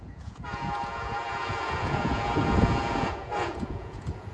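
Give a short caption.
Amtrak ALC-42 Charger diesel locomotives sounding the horn in several blasts as they approach. The last blast is long and the loudest, and it drops in pitch as the locomotives pass.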